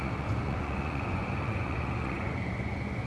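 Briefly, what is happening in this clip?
A dense chorus of spring peepers, many frogs calling at once in an unbroken high-pitched peeping.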